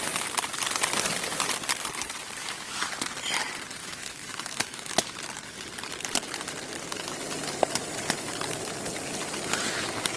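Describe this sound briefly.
Crinkling and rustling of a plastic water bottle and nylon camping gear being handled.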